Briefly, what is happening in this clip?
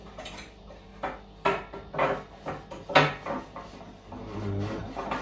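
Knocks and clatter of objects being handled and set down.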